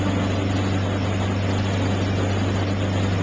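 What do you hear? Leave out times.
Motorboat engine running steadily under way, a constant low drone, mixed with the rushing of the churning wake behind the boat.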